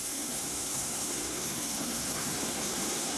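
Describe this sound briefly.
JR West 201 series electric train running out along the platform: a steady rumble of wheels and running gear with no sharp knocks.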